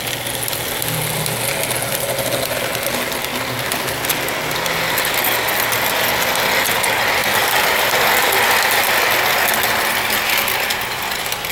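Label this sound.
model train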